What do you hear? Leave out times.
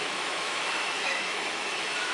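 Glass bottle filling and capping line running, conveyor and machinery making a loud, steady mechanical noise with a faint high whine running through it.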